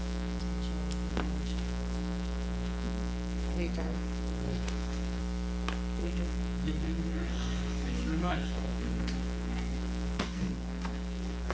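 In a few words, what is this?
mains hum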